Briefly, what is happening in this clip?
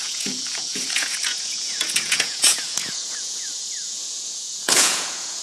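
Firecrackers going off nearby: sharp single bangs.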